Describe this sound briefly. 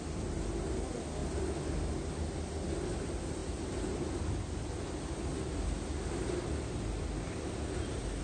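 Automatic carpet washing machine running: a steady mechanical hum and the continuous wash of its rotating disc brushes scrubbing over the bed.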